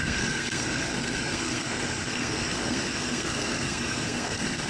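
Steady faint hiss of a crêpe cooking in a frying pan over a gas burner, with a couple of light clicks in the first second.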